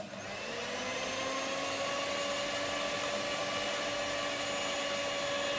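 Electric hand mixer switched on, its motor winding up over about a second to a steady whine, beaters whipping matcha powder, sugar and hot water into dalgona foam in a glass.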